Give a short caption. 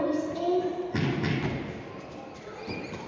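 A high voice talking.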